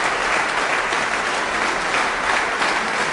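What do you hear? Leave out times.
Large audience applauding.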